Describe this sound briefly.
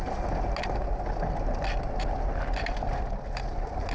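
Toyota LandCruiser 4WD driving an off-road track: a steady low engine drone with frequent short knocks and rattles.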